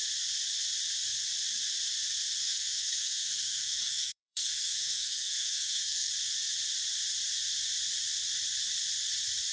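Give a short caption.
Steady high-pitched drone of an insect chorus in woodland, unchanging throughout.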